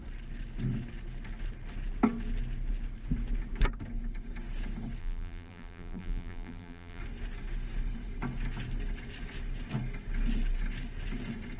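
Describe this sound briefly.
A small sailboat under way heeled over: water rushing and splashing along the hull, with wind rumbling on the rail-mounted camera's microphone.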